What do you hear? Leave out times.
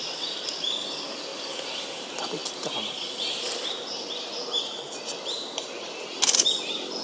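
Small woodland birds chirping and singing, many short notes repeated over and over, with a few sharp clicks standing out above them.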